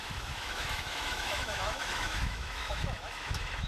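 City street noise: a continuous low rumble with faint voices of passers-by.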